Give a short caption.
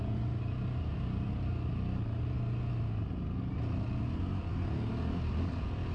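Yamaha Raptor 700 quad's single-cylinder four-stroke engine running under way, its revs rising and falling again and again as the throttle is worked.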